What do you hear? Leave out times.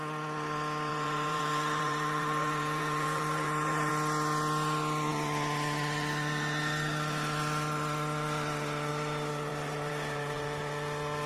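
Scale radio-controlled Bell 47 model helicopter in flight.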